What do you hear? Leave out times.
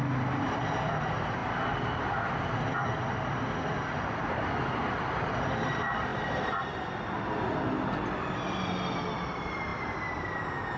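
Light-rail trolley train running on the track, a steady rushing noise.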